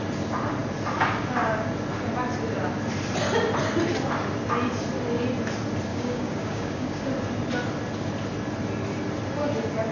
Mäetaguse Shop. Mäetaguse Estonia
sounds captured inside the local shop. recorded during the field work excursion for the Estonian National Museum.
Mäetaguse, Ida-Virumaa, Estonia, July 2010